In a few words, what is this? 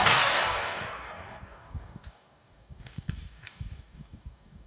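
gunshot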